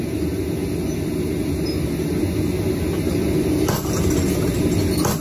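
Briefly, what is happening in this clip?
Homemade Beam-style power hammer's 53 lb ram, raised and dropped under gravity, striking a glowing 1.25-inch cube of 4140 steel on the lower die.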